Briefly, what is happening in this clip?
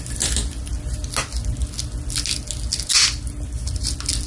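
Plastic stretch wrap crinkling and tearing in short, scattered crackles as it is cut and pulled away with a folding knife.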